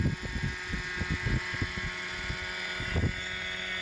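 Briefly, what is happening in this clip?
JR Ergo .60 radio-controlled helicopter's .60-size glow two-stroke engine running in flight with its high whine.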